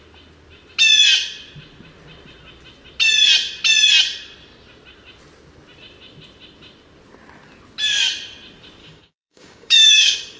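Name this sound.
blue jay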